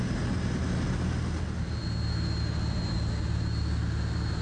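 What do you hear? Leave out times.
Light aircraft's propeller engine droning steadily inside the cockpit.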